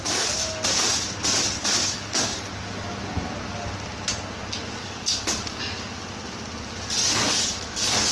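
Broom swept across a cloth-covered mattress: a quick run of brushing strokes, a quieter stretch in the middle with a few light ticks, then more strokes near the end.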